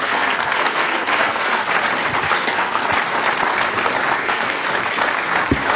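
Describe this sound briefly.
Audience applauding in a lecture auditorium, dense and steady.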